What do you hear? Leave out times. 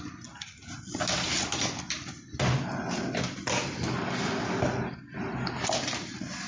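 White cardboard phone box handled and its lid worked off, giving scraping, sliding and light knocks and clicks.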